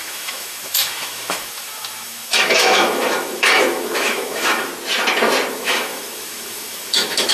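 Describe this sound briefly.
Irregular metallic clicking and rattling as a yellow corrugated flexible gas supply line is handled and its flare fitting threaded by hand onto the heater's gas inlet.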